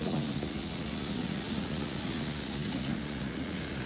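Inside a metro train car stopped at a station: a sharp hiss of air starts abruptly and lasts about three seconds, then fades, over a steady low rumble.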